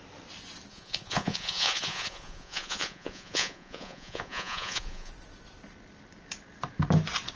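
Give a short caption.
Adhesive tape being pulled off the roll, laid in strips and smoothed down by hand on a board: irregular sharp crackles and short ripping sounds.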